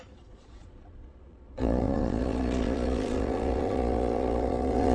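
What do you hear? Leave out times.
A few clicks over near quiet.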